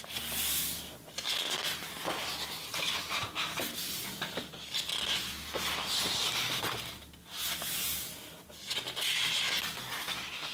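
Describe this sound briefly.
Pages of a large hardcover book being turned by hand, one after another.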